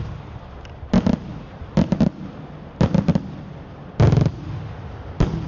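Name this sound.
fireworks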